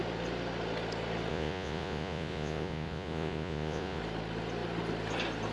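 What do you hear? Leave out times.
Steady engine and road noise of a Mitsubishi Pajero off-roader heard from inside its cabin while driving.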